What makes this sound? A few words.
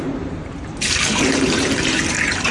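pouring milk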